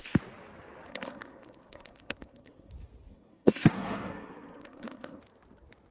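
Two loud rifle shots from a PSL-54C (7.62×54R), about three and a half seconds apart. Each is a sharp crack, a second bang a moment later, and a long rolling echo, with scattered light clicks between them.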